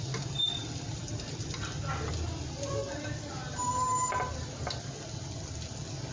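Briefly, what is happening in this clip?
Heart-shaped French toast, bread soaked in egg and milk, frying in oil in a flat pan: a steady sizzle. A few light clicks and taps come through.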